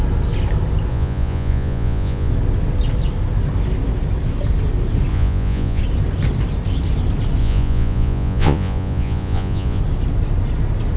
北寮漁港, Huxi Township - In the fishing port pier
In the fishing port pier, Birds singing, Small village
Zoom H2n MS +XY